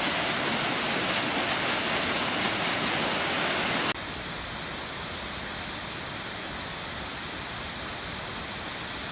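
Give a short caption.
Running water: first a small creek trickling faintly over rocks.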